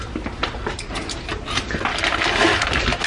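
Keys and the small metal door of a brass post office box clicking and rattling, then paper mail rustling as it is pulled out of the box. The clicks are scattered at first and come thicker and faster in the last couple of seconds.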